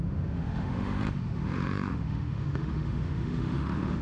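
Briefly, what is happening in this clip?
Dirt bike engines racing on a motocross track, their pitch rising and falling again and again as the riders open and close the throttle and shift gears.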